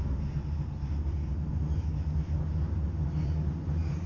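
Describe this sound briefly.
Tram heard from inside the car as it runs along a city street: a steady low rumble of wheels on rails and running gear.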